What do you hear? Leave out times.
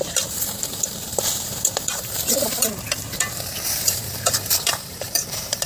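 Metal spatula stirring and scraping Malabar spinach in a metal wok.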